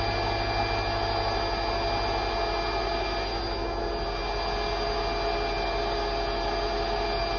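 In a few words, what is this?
car engine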